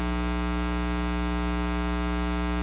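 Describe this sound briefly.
Steady electrical mains hum with a stack of evenly spaced overtones, unchanging throughout, with no other sound above it.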